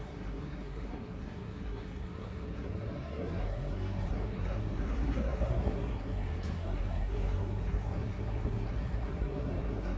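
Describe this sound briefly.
Scania K230UB bus's nine-litre five-cylinder diesel heard from inside the saloon, running low and steady.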